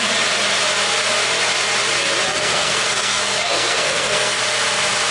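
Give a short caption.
Electric RC buggies running on an indoor dirt track: a steady high whir.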